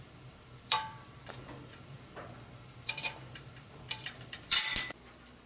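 Handling noises on a steel bike frame: a sharp click about half a second in, a few light ticks, then a louder metallic clatter with a brief high ring about four and a half seconds in, as a small black cap is fitted at the bottom-bracket shell.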